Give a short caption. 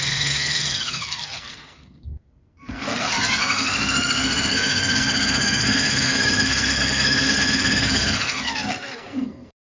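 Small electric motors spinning the twin rotors of a homemade model Chinook helicopter, a high-pitched whine.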